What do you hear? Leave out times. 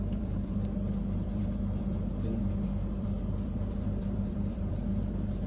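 Steady low motor hum in a kitchen.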